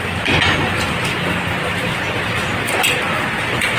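Sharp plastic clicks from a quartz clock movement's case being pried apart with tweezers: a quick double click about half a second in, then a few more clicks near the end as the case cover is set down on the wooden table.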